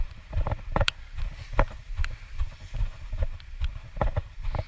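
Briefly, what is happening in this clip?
Steady rhythm of low thumps and knocks from a handheld camera jolting with each walking step.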